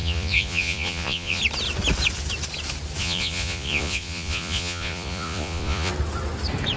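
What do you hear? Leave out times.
A brood of young chicks peeping nonstop.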